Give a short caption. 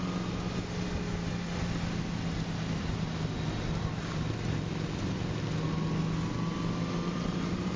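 Motorcycle engine running steadily at cruising speed on the open road, with wind rushing over the microphone.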